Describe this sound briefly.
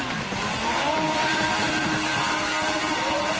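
Stunt motorcycle engine revved up and down over and over, its pitch rising and falling, while the rear tyre spins and squeals on the asphalt in a smoky burnout.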